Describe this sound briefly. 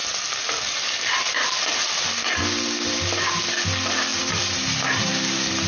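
Chopped onion and green chilli sizzling in hot oil with cumin seeds in an aluminium pressure cooker, stirred with a steel spoon that scrapes and clicks against the pan now and then.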